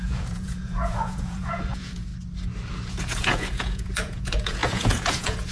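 Light clicks, taps and rustling of hands moving plastic intake parts and wiring in a car's engine bay, clustered a little past halfway with one sharper click, over a steady low hum.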